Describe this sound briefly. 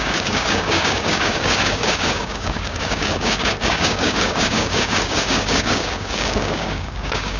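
Rubber-gloved hands squeezing a soap-soaked sponge in a basin of thick foam.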